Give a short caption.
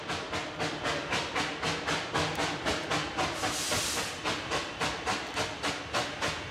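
Two-foot-gauge steam locomotive working toward the listener.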